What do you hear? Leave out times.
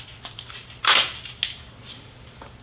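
Heat transfer vinyl sheet being handled and peeled by hand, crinkling and crackling in irregular bursts.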